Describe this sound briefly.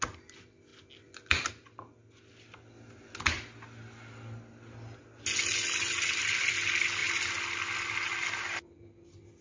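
Scattered knocks and clicks from handling chard stems on a plastic cutting board.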